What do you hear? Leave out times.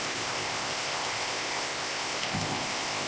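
Heavy rain pouring down onto puddled ground: a steady, even hiss of downpour.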